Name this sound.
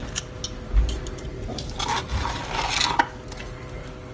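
knife cutting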